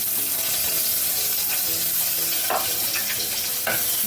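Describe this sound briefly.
Chopped garlic sizzling in hot oil in an aluminium pan, dropped onto crackled mustard and cumin seeds as the tempering (phodni) for a dal.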